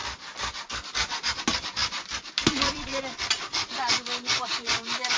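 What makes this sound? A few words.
handsaw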